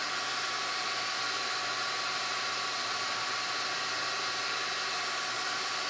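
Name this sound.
shop vac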